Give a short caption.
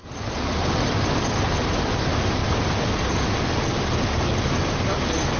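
Steady rain falling.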